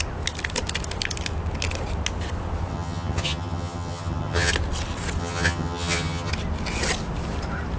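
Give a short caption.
Thin PET plastic of a cut-down one-gallon water jug crinkling and clicking as it is handled and flexed, in scattered sharp crackles over a steady low rumble.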